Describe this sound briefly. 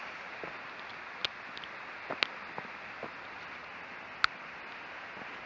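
Footsteps on a gravel and leaf-litter path.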